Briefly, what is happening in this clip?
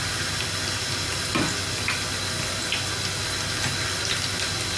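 Zucchini fritters frying in hot oil in a large metal pan: a steady sizzle, with occasional light clicks of a utensil against the pan.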